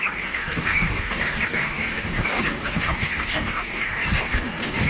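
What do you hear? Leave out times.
A large flock of white broiler chickens clucking and peeping all at once, a dense, continuous chatter of many overlapping short calls.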